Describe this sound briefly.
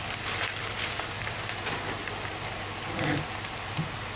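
Diced pork and candied winter melon sizzling in a pan as they are stir-fried with a metal spoon.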